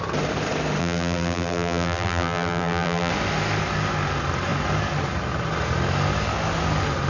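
Propeller engines of a giant 1:6-scale RC Lockheed Super Constellation running steadily on the ground, a small-engine drone with a few steady tones.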